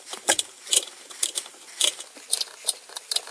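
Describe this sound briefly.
Light clicks and ticks of thin copper wire being wound tightly around a wooden handle from a small spool.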